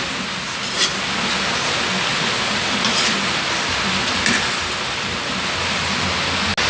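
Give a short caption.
Sardine escabeche with squash and cabbage sizzling in a wok: a steady hiss.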